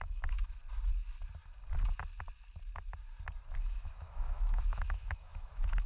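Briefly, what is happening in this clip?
Mountain bike descending a rough dirt trail, recorded on a GoPro. Wind buffets the microphone with a heavy rumble. Tyres run over dirt and rocks, and the chain and frame clatter in dense, irregular knocks.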